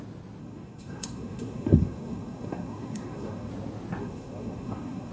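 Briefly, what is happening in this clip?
Pruning scissors snipping a rosemary branch.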